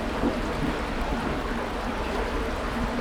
Berlin Karow, Panke river, water flow at/under bridge
(Sony PCM D50, DPA4060)
Berlin, Germany, 2 February 2019, ~15:00